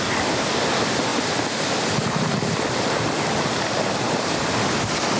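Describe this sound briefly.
Ocean surf washing ashore, a steady rushing noise without distinct crashes.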